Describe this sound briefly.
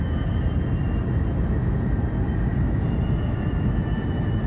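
Steady heavy rumble of ship diesel engines and churning propeller wash from a harbour tug pushing against a car ferry, with strong wind buffeting the microphone.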